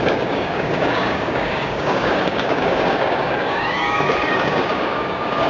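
Fireworks display: a continuous dense crackling and rumbling of many shells bursting. About two-thirds of the way through, a rising whistle-like tone appears and then holds steady for a second or two.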